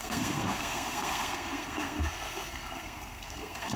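Two splashes of people jumping into a river swimming hole, one about a third of a second in and a louder, sharper one near the end.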